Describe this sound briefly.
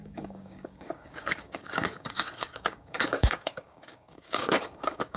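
Cardboard retail box being opened by hand: the flaps and packaging scrape, crinkle and click in irregular bursts.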